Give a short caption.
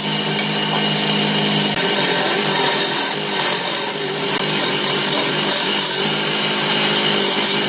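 Large wood lathe running with a steady hum while a hand-held gouge cuts into the spinning wooden blank, a rough scraping, shaving noise that swells and eases as the tool is worked along the wood.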